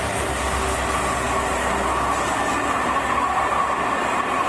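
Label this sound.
freight train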